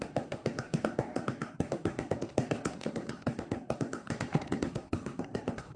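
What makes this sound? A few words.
tapping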